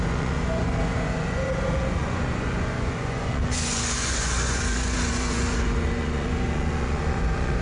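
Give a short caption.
New York City subway trains in an underground station: a steady low rumble and hum of running gear and motors, with a few held tones.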